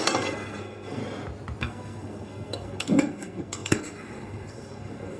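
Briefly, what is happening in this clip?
Clinks and scrapes of utensils against dishes.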